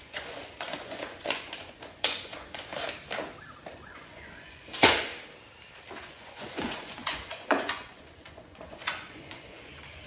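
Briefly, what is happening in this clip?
A dog eating treats and shifting about: irregular crunches, clicks and rustles.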